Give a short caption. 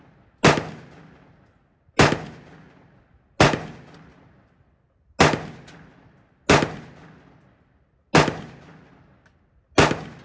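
Black Rifle Arms C.A.P.S. external-piston AR-style rifle fired unsuppressed in semi-auto.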